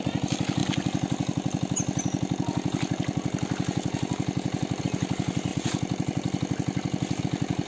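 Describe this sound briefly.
A small engine running steadily at one constant speed with a fast, even pulse.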